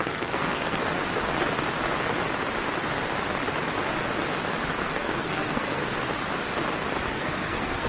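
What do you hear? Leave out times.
Heavy rain falling steadily on a wet street, an even hiss.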